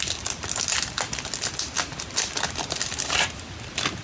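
Plastic packaging crinkling and tearing as a new pack of adhesive gilded gems is opened: a dense run of sharp crackles.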